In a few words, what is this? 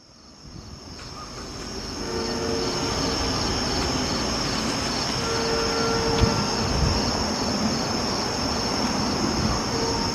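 crickets and train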